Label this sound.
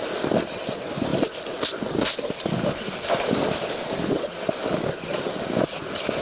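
footsteps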